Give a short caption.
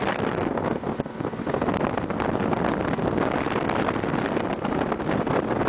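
Small motorboat under way across open water: steady engine and water rush, with wind buffeting the microphone.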